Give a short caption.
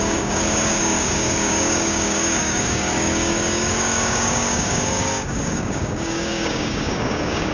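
Street stock race car's engine heard from inside the cockpit under racing load.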